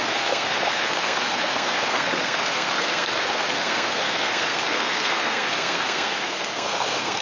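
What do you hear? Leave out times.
Heavy summer downpour: a dense, steady hiss of rain with scattered drop ticks.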